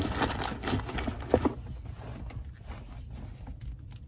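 Rustling and handling noises inside a car for the first second and a half, fading to a few faint clicks and taps.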